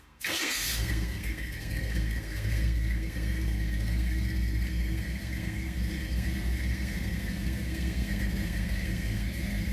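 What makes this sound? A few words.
car engine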